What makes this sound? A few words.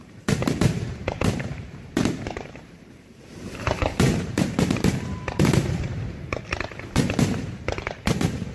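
fireworks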